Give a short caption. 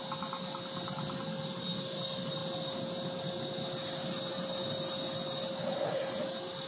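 Shop vacuum (wet/dry vac) switched on.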